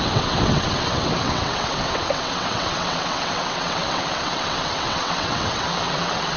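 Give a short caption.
A 55-metre waterfall roaring steadily as it pours down a rock face.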